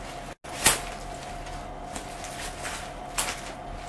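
Cut rose stems and leaves rustling and being set down on a paper-covered table, with two sharp crackles, one about a second in and one near the end, over a faint steady hum.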